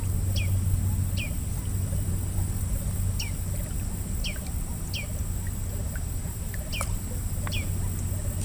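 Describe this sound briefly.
A bird calling over and over, faintly.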